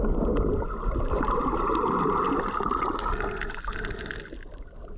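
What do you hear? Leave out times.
Muffled underwater water noise picked up through a camera's waterproof housing: continuous gurgling and sloshing with low thumps.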